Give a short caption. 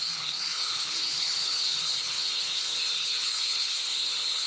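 Small toy quadcopter drone hovering, its four propeller motors giving a steady high whine that wavers slightly in pitch as it holds and shifts position.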